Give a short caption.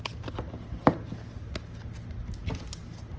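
Scattered light clicks and taps of hard plastic trading-card cases being handled and set down.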